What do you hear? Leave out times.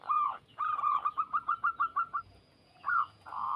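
Zebra dove singing: a fast run of short notes.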